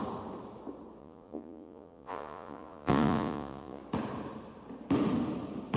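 A basketball bouncing hard, six heavy bounces at uneven intervals, each with a long echo that dies away slowly.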